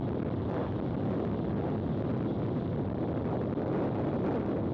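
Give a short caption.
Steady wind rush on the microphone of a camera riding on a BMW F800GS motorcycle at road speed, over the bike's parallel-twin engine and tyre noise.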